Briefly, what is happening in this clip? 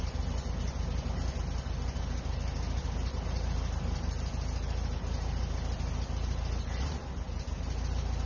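Air-cooled flat-four engine of a VW Beetle running, fed by a Maxpeedingrods aftermarket carburetor whose choke is being checked.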